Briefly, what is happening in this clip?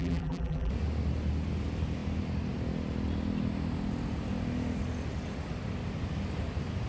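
Steady traffic noise of dense city traffic, cars and motorcycles streaming along a multi-lane avenue.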